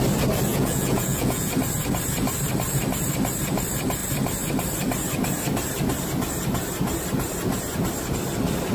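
Plug-pin production machinery running: a stamping and forming press cycling with rapid, even clacking over a steady hiss.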